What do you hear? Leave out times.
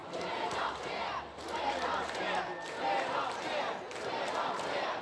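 A large crowd of protesters shouting together, many voices at once, loud and steady.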